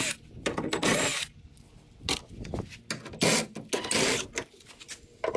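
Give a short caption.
Cordless drill/driver with a T40 Torx bit, backing out the screws of a truck's tailgate inner panel in a series of short runs one after another, with brief pauses between screws.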